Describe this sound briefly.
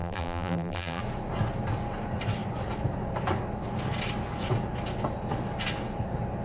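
Aluminium foil crinkling and rustling, with broccoli florets shifting over it, in short irregular bursts as hands toss the florets around on a foil-lined baking sheet.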